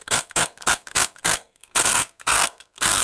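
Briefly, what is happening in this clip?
Pneumatic impact wrench fired in short, rapid bursts, about twenty in quick succession, as it runs the lug bolts in and snugs them on a car's front wheel.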